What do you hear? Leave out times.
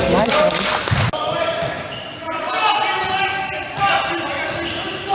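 Basketball bouncing on a hardwood gym floor: repeated short bounces while it is dribbled, with voices echoing in a large gym.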